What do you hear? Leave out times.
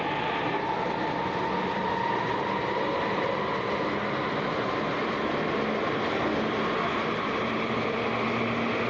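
Athens metro train running through a tunnel, heard from inside the carriage.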